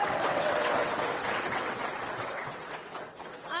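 Studio audience applauding, dying down near the end as someone starts to speak.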